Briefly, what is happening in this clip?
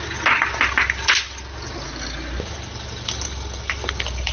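A car tyre rolling slowly over objects on concrete and crushing them one after another: a floral-foam block stuck with cotton swabs, sugar cubes and small plastic toys.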